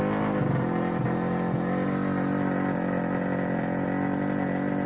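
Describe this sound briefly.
Drag-racing motorcycle engine revved with quick blips.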